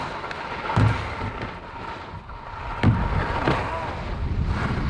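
Skis sliding and scraping over snow, with two sharp knocks about one and three seconds in as the skis hit the park rails.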